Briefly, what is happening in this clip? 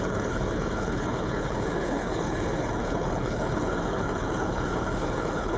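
Steady cabin drone of a Eurocopter EC130 Ecostar helicopter in flight, its engine and rotors heard from inside the cabin as a constant noise with a low hum.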